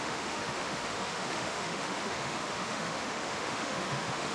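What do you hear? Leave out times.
Fast, shallow mountain river rushing and splashing over rocks as white water, a steady unbroken rush with a strong current.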